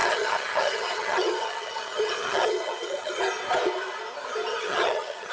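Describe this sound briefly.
Many large cowbells strapped to the backs of Sardinian Mamutzones carnival maskers clanging together as the figures march, in loud, irregular surges.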